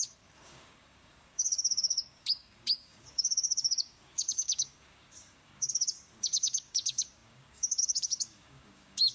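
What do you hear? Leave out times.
Van Hasselt's sunbird (Leptocoma brasiliana) calling.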